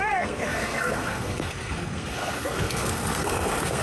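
Outdoor lakeside ambience: a steady low rush of wind and small waves, with a short distant voice-like call near the start and a single sharp click about one and a half seconds in.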